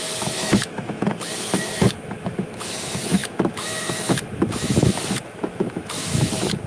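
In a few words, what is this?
drill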